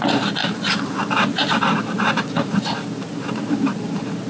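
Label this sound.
packaging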